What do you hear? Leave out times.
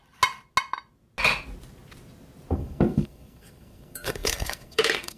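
Kitchen clatter of dishes and containers knocked and set down on a counter.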